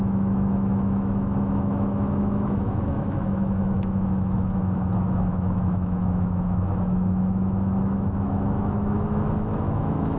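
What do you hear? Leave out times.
Car engine running at moderate, fairly steady revs, its pitch drifting gently up and down.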